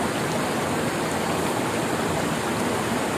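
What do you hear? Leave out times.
Steady rush of shallow stream water flowing past.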